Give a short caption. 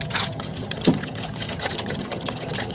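Dense, irregular crinkling and crackling of something being handled, with many sharp clicks.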